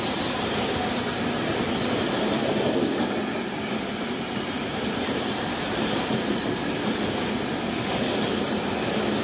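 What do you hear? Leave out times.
Diesel freight locomotive, a Class 66, approaching and passing at speed with its engine running and a steady horn-like tone that drops in pitch as it goes by.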